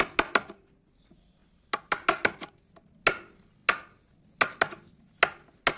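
A wood chisel chopping into pine to cut a hinge mortise: sharp knocks come first in quick runs of three or four, then as single strokes about every half second to a second.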